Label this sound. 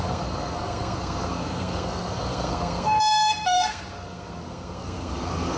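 truck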